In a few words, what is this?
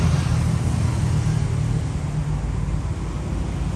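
vehicle engine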